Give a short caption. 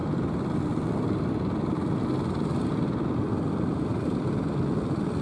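Fishing boat engines running steadily as the boats motor through the surf.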